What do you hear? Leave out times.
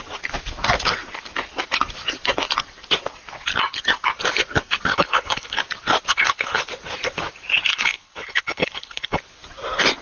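Close-miked eating sounds of a person eating braised marrow bones: a steady run of wet chewing, lip smacks and clicks.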